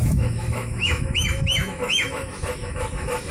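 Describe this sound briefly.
Black Labrador puppy panting and moving about close to the microphone.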